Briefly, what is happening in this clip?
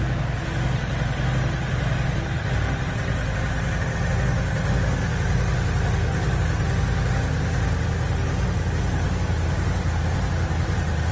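Yamaha YZF-R1M's crossplane inline-four engine idling steadily in neutral.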